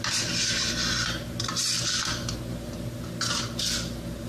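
A metal spoon scraping yogurt out of a small ceramic bowl onto a plate, in a few short scrapes and light clinks over the first four seconds.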